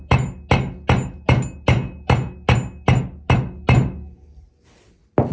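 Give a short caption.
Mallet blows on the ball screw and steel bearing housing, driving the new angular contact bearings onto the shaft.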